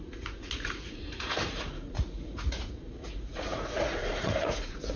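Hands rummaging in a cardboard box packed with newspaper: scattered light rustling and small knocks, growing busier toward the end, with one dull thump about five seconds in.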